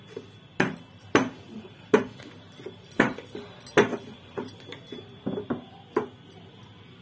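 A wooden rolling pin and a steel plate knocking and clattering together as thin dough is rolled out on the plate: about nine sharp, irregular knocks, the loudest a little over one and a half and three and a half seconds in.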